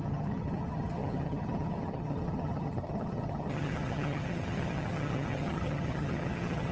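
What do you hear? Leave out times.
Single-engine light aircraft's piston engine running steadily at low power while holding for the runway, heard from inside the cabin as a loud low drone.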